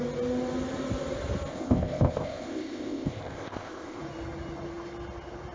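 Transperth A-series electric multiple unit pulling away: traction motors whining in a few steady tones that climb slowly in pitch as it gathers speed, with a few wheel knocks over the track about two seconds in. The sound fades as the train recedes.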